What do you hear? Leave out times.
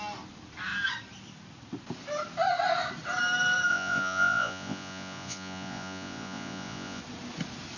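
A cleaver chopping green onions and chilies on a wooden chopping block, a run of short, uneven knocks.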